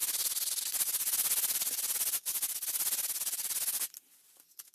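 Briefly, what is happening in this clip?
120-grit sandpaper rubbed by hand over dried polyfiller on a wall: a loud, steady rasp of quick back-and-forth strokes.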